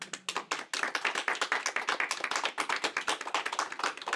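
Small audience clapping: many overlapping hand claps that start just after the beginning and thin out near the end.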